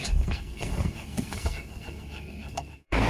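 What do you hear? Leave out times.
A small dog panting inside a car's cabin, over the car's low rumble with a few faint clicks.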